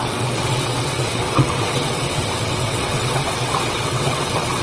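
Steady rush of running water, as from a tap running into a bathroom sink.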